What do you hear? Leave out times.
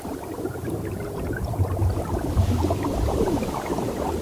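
Muffled underwater bubbling and gurgling of air escaping from helmet-diving helmets, heard through a camera's underwater housing, with low rumbles coming and going.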